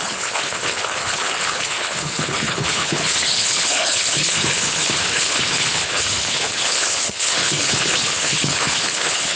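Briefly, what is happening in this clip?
Two eggs frying in hot oil in a black wok.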